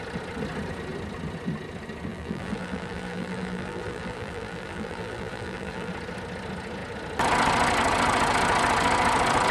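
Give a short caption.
Tractor engine running steadily at idle.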